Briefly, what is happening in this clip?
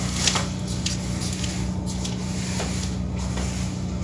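Steady low mechanical hum with a few sharp clicks.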